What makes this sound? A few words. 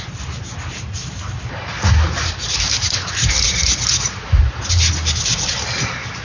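steel wool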